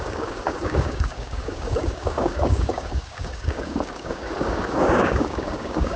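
Large black plastic liner sheet rustling and crinkling as it is pulled and spread over the edge of a dug hole, louder for a moment about five seconds in, with wind rumbling on the microphone.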